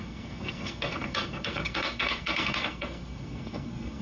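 Quick run of small plastic clicks and rattles, mostly in the middle second or two, as a plastic Christmas-tree tubing adapter is worked onto an oxygen concentrator's outlet nipple.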